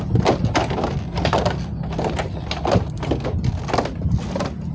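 Footsteps knocking on the planks of a wooden bridge, a few uneven steps a second. The sound cuts off suddenly at the end.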